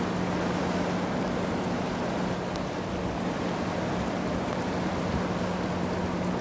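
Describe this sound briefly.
The Bow River in flood: fast, high floodwater rushing past in a steady, unbroken wash of noise. A constant low hum runs underneath.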